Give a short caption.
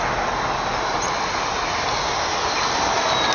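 Steady background hiss with a few faint bird chirps.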